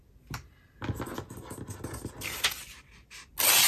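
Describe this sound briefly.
Paper being torn along a steel ruler: an old book page ripped in a series of short pulls.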